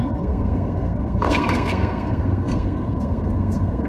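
Tennis rally sounds in an indoor hall: a light racket hit on the serve just after the start, then one sharp, loud ball strike about one and a half seconds in with a brief falling squeak after it, and a few faint ticks later, over a steady low hum of the hall.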